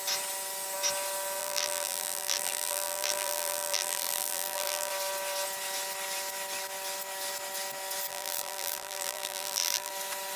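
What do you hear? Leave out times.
Carpet-cleaning extraction wand working carpet under hot-water-extraction vacuum.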